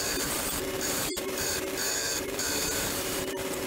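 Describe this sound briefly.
A bowl gouge cutting the inside of a spinning beech bowl on a wood lathe, in a run of short scraping cuts with brief pauses.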